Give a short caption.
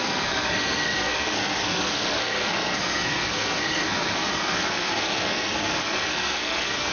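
GWR King class steam locomotive standing with steam escaping from it: a steady hiss with a faint high tone running through it.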